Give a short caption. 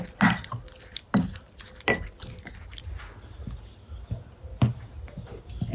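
A metal oven door being opened.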